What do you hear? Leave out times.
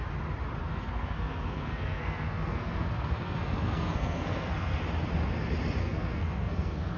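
Diesel train locomotive running, a steady low engine drone under rumbling noise.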